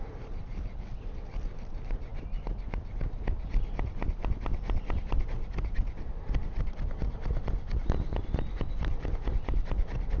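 A convex-grind bushcraft knife shaving curls off a hard, seasoned wooden stick: repeated short scraping clicks as the blade is pushed along the wood, several a second, growing denser after about two seconds, over a low rumble. The convex edge keeps digging in deep rather than gliding over the wood.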